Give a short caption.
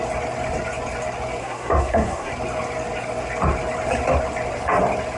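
Aquarium filter running, with a steady trickle of water and a hum.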